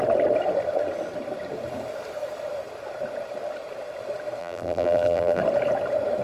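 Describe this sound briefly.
Underwater sound of scuba divers breathing through their regulators.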